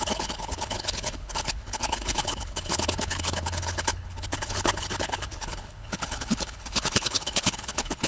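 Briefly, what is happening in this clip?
Silky Pocketboy folding hand saw cutting through a standing dead tree trunk.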